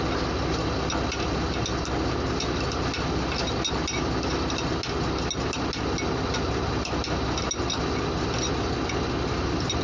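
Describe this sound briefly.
A truck engine idling steadily, with many light metallic clicks and clinks from a wrench working on the air brake chamber's fittings.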